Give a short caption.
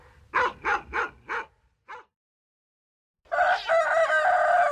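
European robin singing high trilled phrases; after a short silence a dog barks over and over in a long run of short barks.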